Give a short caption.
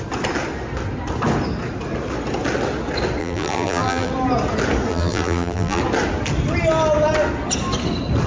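Squash rally: a few sharp knocks of the squash ball coming off rackets and the court walls, spaced irregularly, with voices in the background.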